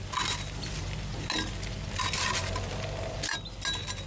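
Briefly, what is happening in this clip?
Metal tongs clicking and clanking against old cast-iron charcoal box irons, lumps of charcoal and a grill grate: many sharp, irregular clinks. A low steady hum sits underneath for most of the first two-thirds.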